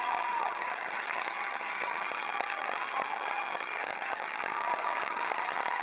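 Audience applauding steadily in a theatre, with a few long held whoops over the clapping, one fading about half a second in and more rising near the end.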